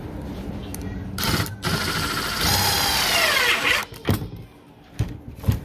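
Cordless drill driving a screw through a rubber anti-skid pad into a wooden cutting board. The drill runs hard for about two and a half seconds and winds down with a falling whine, then a few sharp knocks follow as the drill and board are handled.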